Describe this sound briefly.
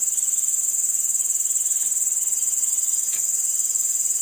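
Steady high-pitched chorus of forest insects, with scattered sharp clicks and knocks from bamboo poles being handled.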